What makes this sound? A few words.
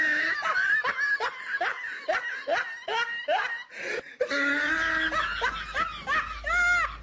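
laughter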